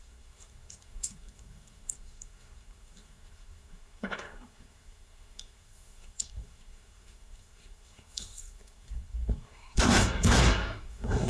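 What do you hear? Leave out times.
Light tool clicks.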